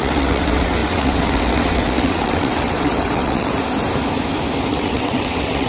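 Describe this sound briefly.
Steady rush of flowing stream water, an even noise that holds level throughout.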